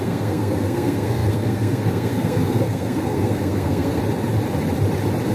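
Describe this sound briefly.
Steady, low rushing of water flowing and falling over a small cascade in a narrow stream.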